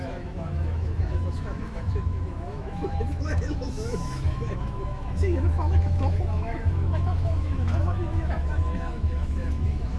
balk: radhuisstraat/van swinderen straat - the city, the country & me: sound walk
evening market, sound walk
the city, the country & me: july 24, 2015